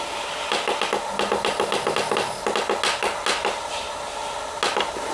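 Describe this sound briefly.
Plastic buttons on a Grundig CCD 5690 clock radio clicking as they are pressed.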